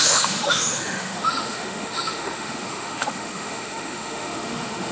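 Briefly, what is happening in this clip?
Young long-tailed macaque screaming.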